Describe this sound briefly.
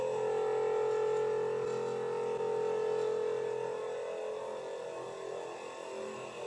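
An EagleTec EA-TL1530B CNC wood lathe hollowing out the inside of a spinning wooden pen container. The cutter scrapes through the wood over a steady machine whine.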